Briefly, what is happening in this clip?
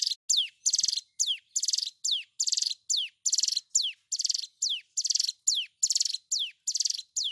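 Male ciblek gunung, a mountain prinia, singing loudly.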